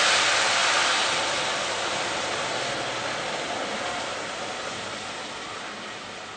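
Sugar syrup poured into semolina roasted in hot ghee, setting off a sudden loud sizzle and hiss of steam that slowly dies away.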